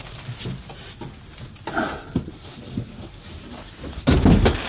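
Cardboard boxes scraping and bumping as a heavy inner box is wrestled out of an outer shipping box, with scattered knocks and a louder knock and scrape near the end.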